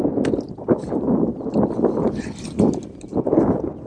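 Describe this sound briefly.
Paddling a kayak.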